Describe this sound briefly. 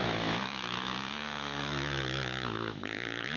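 Dirt bike engine revving hard under load on a steep, rocky hill climb, its pitch rising and falling.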